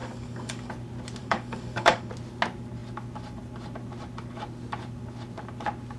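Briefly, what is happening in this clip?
Flat-head screwdriver loosening the screw that holds the plastic handle on an electric hedge trimmer: scattered light clicks and ticks at an irregular pace as the screw is turned and the tool is handled.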